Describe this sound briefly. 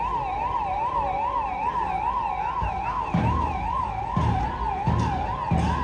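Police escort siren in a fast warble.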